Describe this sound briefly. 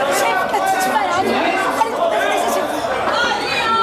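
Several people chattering and laughing over one another.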